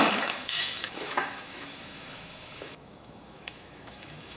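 A brief burst from an impact wrench on an engine pulley bolt at the very start, dying away fast. About 0.5 s in comes a sharp metallic clink with a ring. Then quieter metal-on-metal handling and a small click.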